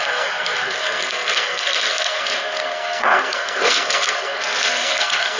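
Parchment paper rustling and crinkling as large sheets are lifted and folded by hand, with one sharp knock a little past halfway.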